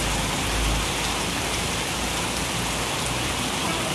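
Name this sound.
rain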